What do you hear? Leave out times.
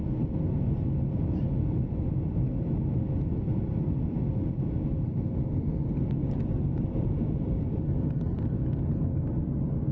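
Steady drone of a Boeing 737 MAX's CFM LEAP-1B turbofan engines and the rushing airflow, heard inside the cabin as the jet climbs after takeoff, with a steady hum running through it.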